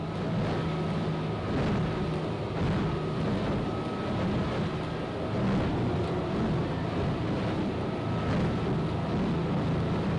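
Boat's outboard motor running steadily at speed, a low drone with a faint higher whine, over rushing water and spray from the wake, heard from inside the boat's cabin.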